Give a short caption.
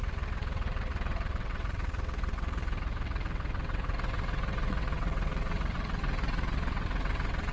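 Hattat 4x4 tractor's diesel engine running steadily, its speed holding even with no revving.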